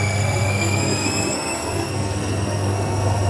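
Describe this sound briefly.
AEG Lavamat front-loading washing machine running mid-programme over a steady low hum.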